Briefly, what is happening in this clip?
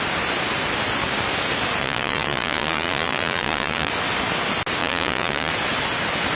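Shortwave radio static from an online AM receiver.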